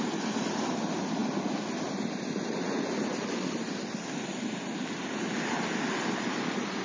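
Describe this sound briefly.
Small sea waves breaking and washing up a sandy beach.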